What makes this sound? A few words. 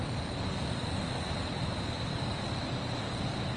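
room tone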